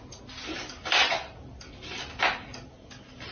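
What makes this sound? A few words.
knife chopping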